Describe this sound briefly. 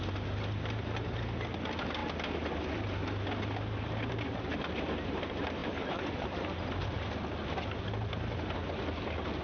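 Tiger II (King Tiger) tank driving away over dirt, its Maybach HL 230 V-12 petrol engine running with a steady deep drone that swells and eases.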